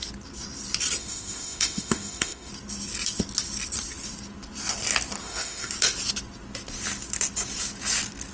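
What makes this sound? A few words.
fingernail scratching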